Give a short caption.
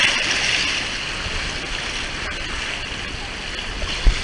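Creek water rushing and splashing over shallow rocky rapids, heard close to the water's surface, a steady hiss that rises and falls a little.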